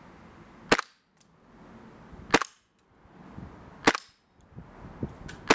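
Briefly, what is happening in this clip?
Tokyo Marui HK45 Tactical gas blowback airsoft pistol.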